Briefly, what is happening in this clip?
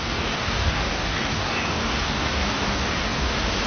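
Steady rushing noise spread evenly across all pitches, with a low rumble underneath.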